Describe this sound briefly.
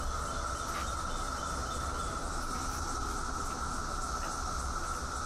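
Crickets singing in a steady evening chorus, a continuous high trill, over a faint low rumble.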